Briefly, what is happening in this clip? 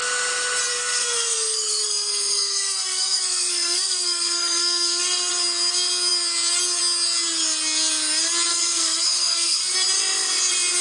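Dremel rotary tool with a cutoff wheel cutting through a rusted exhaust bolt.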